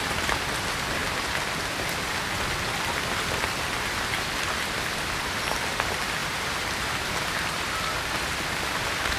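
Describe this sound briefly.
Steady rain falling, an even hiss of drops striking surfaces, with now and then a sharper single drop.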